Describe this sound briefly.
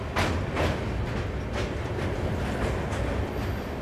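LHB passenger coach running at speed: a steady rolling rumble.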